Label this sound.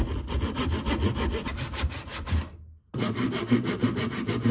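handsaw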